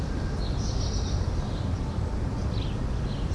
Mariánské Radčice, Tschechische Republik - Martins and Black Redstarts in the Morning
Sunday morning in front of the monestary.